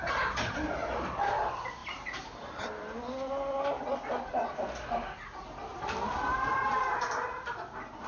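Chickens clucking and calling, with one long drawn-out call rising and falling from about five and a half seconds in.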